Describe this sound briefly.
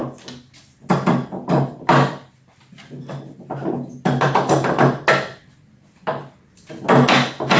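Solid-wood shelf parts knocking and scraping against each other as a shelf board's tenons are worked into the mortises of the bookshelf legs by hand. The sound comes as several clusters of sharp wooden knocks.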